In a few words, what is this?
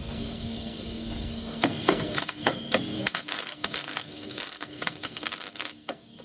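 MIG welder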